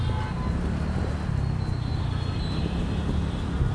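Steady road noise from a moving two-wheeler in city traffic: a low rumble of engine, wind and surrounding vehicles.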